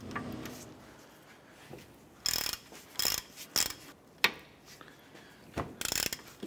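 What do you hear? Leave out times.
Hand socket ratchet clicking in short runs as it is swung back and forth, loosening the caliper bracket bolts.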